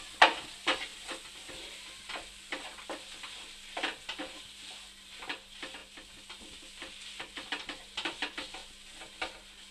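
A spoon scraping and knocking against a hot pan as spiced mashed-potato filling is stirred and mashed, over a light sizzle of oil. The knocks come irregularly, and the two loudest fall right at the start.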